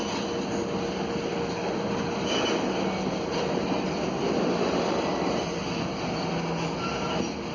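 Freight train of covered hopper wagons rolling past, a steady rumble of wheels on the rails.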